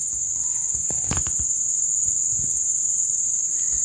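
Insects droning steadily at a high pitch in dense tropical forest, with a faint knock about a second in.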